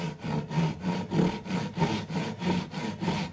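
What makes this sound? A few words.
hand saw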